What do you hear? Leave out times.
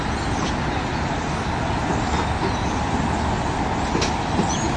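Steady outdoor city background noise, mostly a low rumble like distant traffic, with scattered faint clicks and a few faint high chirps.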